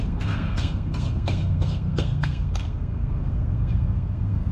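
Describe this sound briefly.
Metal ladle and spatula clanking and scraping against a steel wok as pad thai ingredients are stir-fried, over a steady low rumble from the gas burner.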